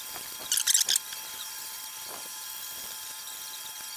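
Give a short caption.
Gloved hand and pad rubbing the rusty steel tube of a mill drill wet with diluted citric acid: short runs of squeaky scrubbing strokes, a few times, with pauses between.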